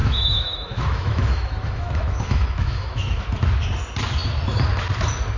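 Indoor volleyball play in a sports hall: repeated ball thuds and bounces, short high squeaks, and players' voices and calls echoing.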